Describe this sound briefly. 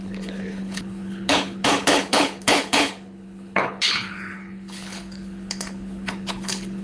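Hammer blows on the handle of a screwdriver seated in a rusted moped crankcase screw, shocking the screw loose.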